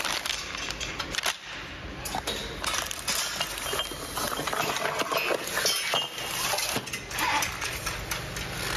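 Plastic-bagged parts in a cardboard box being handled, a dense run of crinkling and crackling with small clinks, over a steady low mechanical hum.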